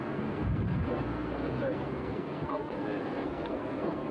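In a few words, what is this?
background noise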